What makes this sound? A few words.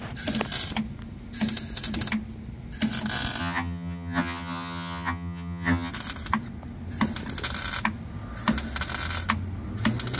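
air tool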